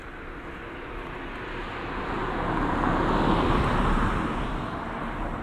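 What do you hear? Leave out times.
A car driving past.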